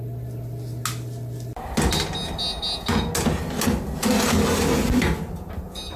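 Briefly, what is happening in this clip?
A steady low hum with a few faint taps while chocolate chips are pressed onto cookie dough.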